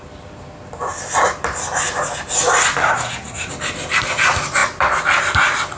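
Chalk scratching on a blackboard as lines are drawn, a series of strokes starting about half a second in, with a sharp tap near the end.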